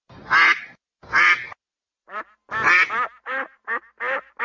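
Mallard ducks quacking: three loud, harsh quacks in the first second and a half, a short pause, then a quick run of quacks at about three a second.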